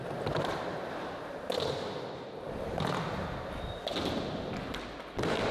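Skateboard wheels rolling on a smooth concrete floor, broken by several sharp clacks and thuds of the board, the loudest near the end.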